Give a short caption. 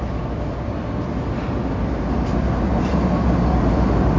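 Diesel locomotives of a light engine move.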